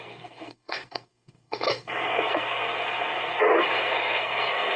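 Emergency scanner radio between transmissions: a steady, narrow-band static hiss of an open channel. Near the start it cuts out for about half a second between two short squelch bursts, then returns, with one more brief burst a little past the middle.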